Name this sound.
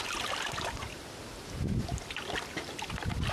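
water splashing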